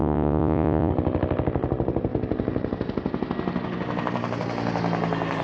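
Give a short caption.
Bell UH-1 Huey helicopter flying low overhead, its two-bladed main rotor beating out a rapid, even blade slap over the engine.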